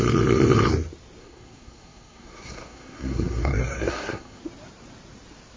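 A man snoring in his sleep: one long snore that ends about half a second in, then another from about two and a half seconds in lasting over a second, each a rough, low rumble.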